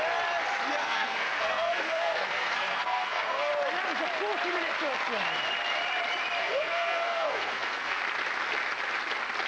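Studio audience applauding and cheering, a steady wash of clapping with voices calling out over it. It marks the end of a quiz round.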